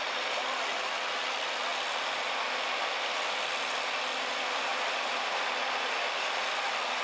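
Tractor engine running steadily as it tows the pulling sled back down the track, heard as a constant, even rush of noise.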